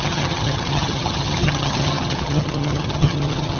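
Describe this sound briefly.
Rain falling on a car's windshield and body, heard from inside the cabin over the steady low hum of the idling engine.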